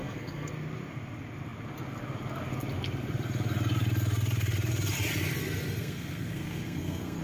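Passing street traffic: a car goes by, then a motorcycle passes close, its engine growing louder to a peak about halfway through and then fading.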